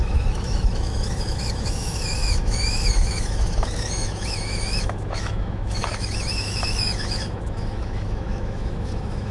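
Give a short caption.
Stock RC rock crawler Jeep JLU's electric motor and gear train whining.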